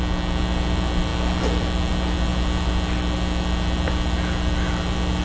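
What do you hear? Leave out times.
Low, steady electrical mains hum with a faint hiss underneath, unchanging throughout.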